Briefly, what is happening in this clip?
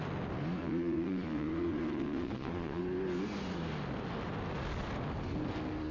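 Dirt bike engine being ridden hard around a motocross track, its pitch climbing and dropping over and over as the throttle is opened and closed through the turns and jumps.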